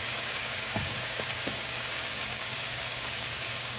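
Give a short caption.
Sliced onion sizzling in a hot non-stick frying pan, stirred with a spatula that knocks lightly against the pan a few times.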